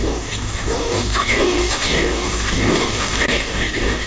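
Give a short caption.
Wooden spatula stirring wet granulated sugar in a metal kadhai, a gritty scraping and rubbing in repeated strokes as sugar and water are mixed for syrup.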